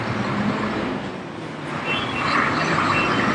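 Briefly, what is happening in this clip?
Diesel engine of a Mercedes-Benz concrete mixer truck driving past in street traffic.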